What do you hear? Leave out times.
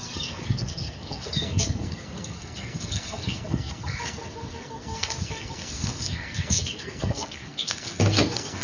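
Small caged birds, budgerigars and finches, chirping and fluttering their wings.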